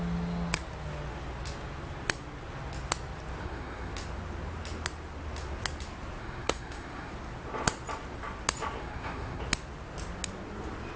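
Steel bonsai scissors snipping Japanese black pine needles: a run of sharp, irregular snips, roughly one or two a second, as the needles are thinned out.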